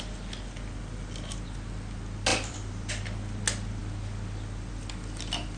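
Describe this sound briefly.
Scattered metallic clicks and clinks of hand tools and small engine parts being handled during a rotary engine teardown.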